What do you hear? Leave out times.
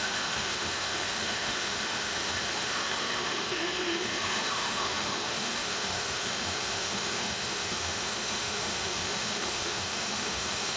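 Myford ML7 lathe running while a 22 mm carbide-tipped hole saw cuts into O1 tool steel: a steady machining noise with a constant high-pitched whine.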